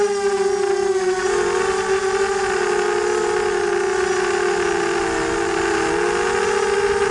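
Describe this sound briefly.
FPV drone's electric motors and propellers whining loudly and steadily, heard from the drone's onboard camera.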